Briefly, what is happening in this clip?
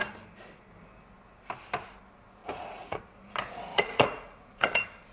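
Tin cans and glass jars being shifted on a pantry shelf: a scatter of sharp knocks and clinks as they touch each other and the shelf.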